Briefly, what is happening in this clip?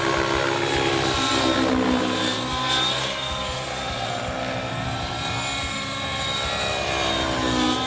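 YS 91 SRS nitro engine and main rotor of an Align T-Rex 700N radio-controlled helicopter flying 3D aerobatics. The engine note rises and falls over and over as the pitch loads it through manoeuvres and passes. The engine is loaded by wide-chord 64 mm blades at 13 degrees of pitch, set up to try to bog it.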